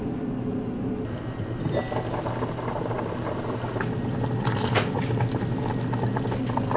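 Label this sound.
boiling soup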